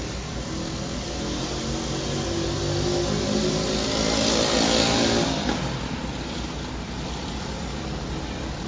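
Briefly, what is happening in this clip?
Car road noise heard from inside the cabin while driving in city traffic: a low engine and tyre rumble.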